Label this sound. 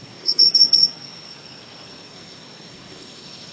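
dog whistle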